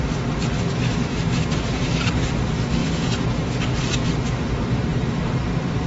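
Short scratchy rustles of an aluminium lathe part being wiped and turned in the hands, several of them in the first four and a half seconds, over a steady low hum.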